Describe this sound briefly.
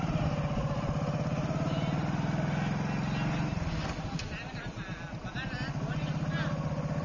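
Vehicle engine running steadily as it moves along a road, with indistinct voices over it.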